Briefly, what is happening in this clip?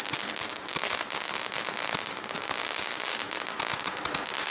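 Large 220-shot roman candles firing, a dense and rapid stream of popping shots with crackle.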